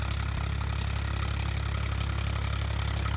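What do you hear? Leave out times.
Powertrac Euro 50 tractor's diesel engine running steadily under load while driving a power harrow through stony soil.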